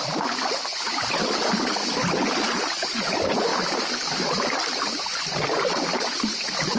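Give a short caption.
Kayak paddle strokes dipping and splashing in calm river water, one after another at an uneven pace, over a steady hiss.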